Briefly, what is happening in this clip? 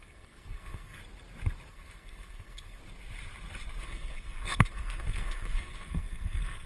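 Water sloshing and rushing along the hull of a small El Toro sailing dinghy under way, with wind rumbling on the microphone.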